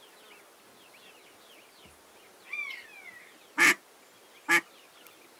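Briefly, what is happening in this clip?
Mallard duck quacking: four short, loud quacks spread through the clip, the last two close together. Small birds chirp faintly between them.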